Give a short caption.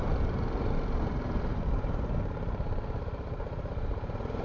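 BMW G310 GS single-cylinder engine running as the motorcycle rides slowly along a dirt road, mixed with wind and road rumble heard from the rider's seat.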